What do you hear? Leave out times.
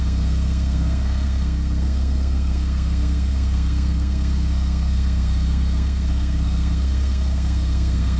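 Porsche 944 inline-four engine idling steadily with the hood up, running with its freshly reinstalled air-oil separator.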